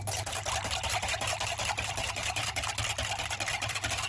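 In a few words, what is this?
whisk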